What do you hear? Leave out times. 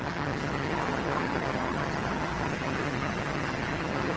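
Steady ambient rumble and hiss, with no distinct events standing out.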